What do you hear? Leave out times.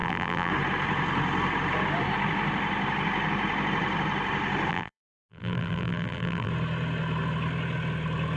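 JCB 3DX backhoe loader's diesel engine running steadily while the backhoe digs, with a few faint knocks.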